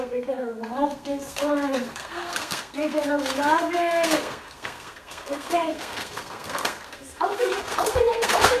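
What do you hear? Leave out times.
Australian shepherd whining and yowling excitedly, a run of high calls that slide up and down in pitch, while wrapping paper crinkles and tears as the dog gets into a present.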